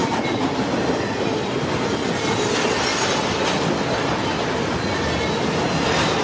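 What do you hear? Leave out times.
Intermodal freight cars, double-stack container well cars and trailer-carrying spine cars, rolling past: steady wheel and rail noise with sharp clicks over the rail joints and a thin, high wheel squeal.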